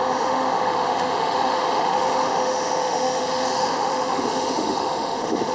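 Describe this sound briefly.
Electric motor and propeller of a Dynam Me-109 radio-controlled model plane in flight, a steady whine that steps up and down in pitch as the throttle changes.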